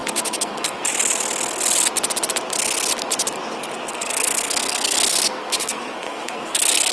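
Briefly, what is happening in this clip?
Nail sanding block buffing dip-powder fingernails with quick, short back-and-forth strokes in clusters with brief pauses, smoothing the rough surface left by filing.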